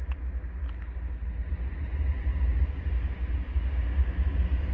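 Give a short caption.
Train approaching: a low rumble with a faint steady hum above it, growing steadily louder as it nears.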